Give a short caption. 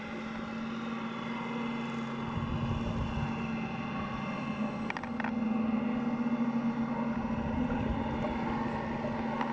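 Underwater recording: a steady motor drone, typical of a boat engine carried through the water.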